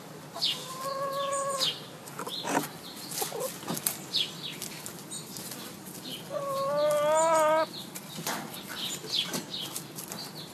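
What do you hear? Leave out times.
Hens giving short, drawn-out clucks now and then while pecking at spinach leaves on straw, with many quick taps and rustles from their beaks and feet.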